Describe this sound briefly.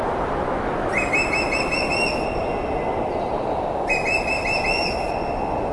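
Steady rushing noise.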